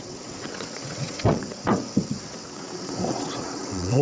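A steady high-pitched drone of insects, with a few sharp knocks and clicks about one and a half to two seconds in and a brief voice near the end.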